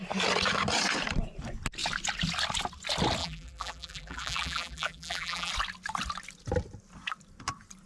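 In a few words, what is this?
pouring water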